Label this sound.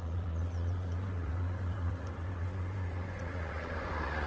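vehicle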